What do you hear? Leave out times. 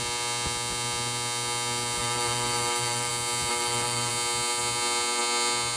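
AC TIG welding arc on aluminium.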